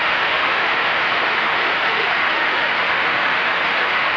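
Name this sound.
audience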